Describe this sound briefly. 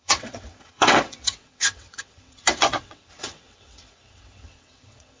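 A handful of sharp knocks and clatters of a hard plastic cordless-drill battery pack housing being handled and set down on a workbench.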